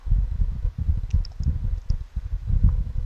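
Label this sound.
mouse click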